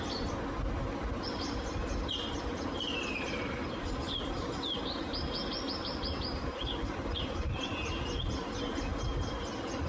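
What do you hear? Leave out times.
Birds chirping and trilling in a wildlife video's soundtrack, played through the Vision 43-inch Android TV's speakers. The birdsong comes in short runs of quick, repeated high notes, with a few falling calls, over a low steady rumble.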